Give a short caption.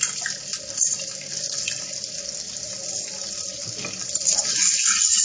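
Hot oil sizzling around turmeric- and chilli-coated boiled eggs frying in a pan, with a few light taps as a silicone spatula turns them.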